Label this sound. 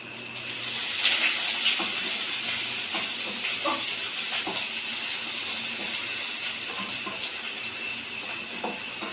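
frying onions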